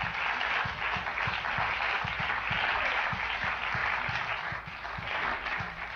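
Studio audience applauding, a steady dense clapping as a guest walks on.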